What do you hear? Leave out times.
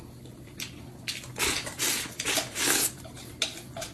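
Close-up eating sounds: chopsticks shovelling rice from a plate, with wet smacking chewing in bursts of quick clicks and pauses between mouthfuls.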